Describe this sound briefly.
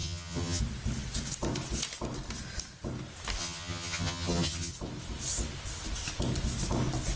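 Sheet of paper being folded and creased by hand: irregular crinkles and rustles, with light knocks against the surface beneath.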